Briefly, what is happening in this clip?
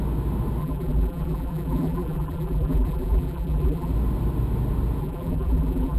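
Steady road noise inside the cabin of a 2012 Subaru Impreza driving at highway speed, the car fitted with sound-deadening material; the cabin level reads about 76 dB on a phone meter.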